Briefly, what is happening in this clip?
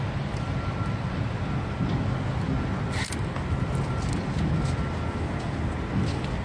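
Steady low rumble of distant quarry trucks and machinery, with a faint short high beep repeating through it. Scattered metallic clicks and rattles from the catch pole's cable noose and the trap chain as the trapped coyote is noosed.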